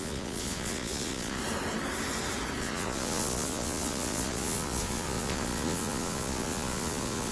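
A steady, loud rushing roar of workshop noise with no clear strikes or rhythm in it.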